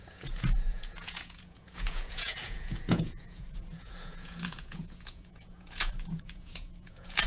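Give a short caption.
Plastic foil wrappers of 2020 Topps Series 2 baseball card packs being torn open and crinkled by gloved hands, in irregular bursts of tearing and rustling.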